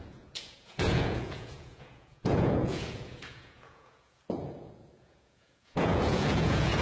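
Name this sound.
wall collapse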